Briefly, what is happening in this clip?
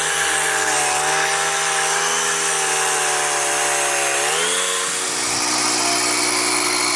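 Lucas Mill swing-blade portable sawmill running: its engine drives the circular blade through a log.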